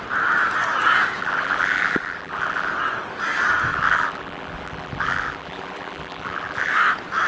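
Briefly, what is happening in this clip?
A colony of rooks cawing at their rookery: many harsh caws from several birds, overlapping almost without a break.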